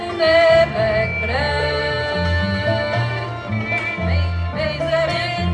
Rynek Kościuszki, Białystok, Poland - Wschód Kultury - Inny Wymiar 2018 cz.5
30 August 2018